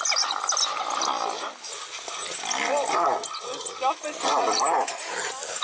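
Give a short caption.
A pack of African wild dogs giving rapid high twittering and chattering calls while mobbing a cornered spotted hyena, which answers with loud yelping cries and growls.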